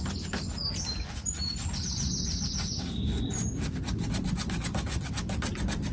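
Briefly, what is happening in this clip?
A paintbrush scrubs and dabs acrylic paint into a textured fibreglass surface in a quick run of faint, scratchy strokes.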